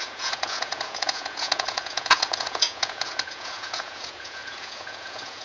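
Oiled chunks of boiled potato being turned by hand in a metal baking tray: a dense run of small clicks, knocks and soft wet shuffling. It thins out about three and a half seconds in, leaving a steady low hiss.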